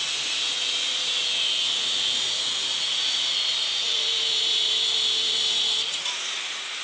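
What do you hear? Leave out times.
Corded angle grinder's cutting disc grinding through the Barronium-armoured shackle of a Litelok X1 Moto D-lock, loud and steady.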